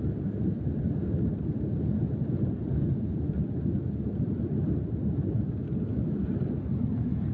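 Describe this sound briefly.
Jet airliner cabin noise while the aircraft rolls along the runway: a loud, steady, deep rumble of the engines and the wheels on the runway, heard from inside the cabin.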